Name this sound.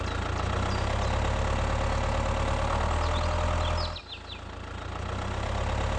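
tractor engine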